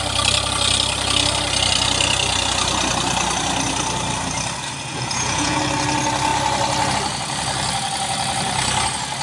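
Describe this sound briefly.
Eicher 548 tractor's three-cylinder diesel engine running steadily as it pulls a cultivator through wet mud.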